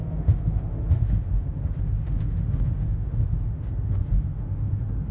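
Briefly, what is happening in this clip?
Inside the cabin of a 2006 Chrysler 300 with a 3.5-litre V6.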